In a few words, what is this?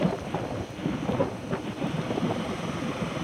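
road traffic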